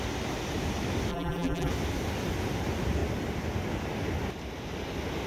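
Ocean surf washing onto a beach, with wind rumbling on the microphone. The level drops slightly about four and a half seconds in.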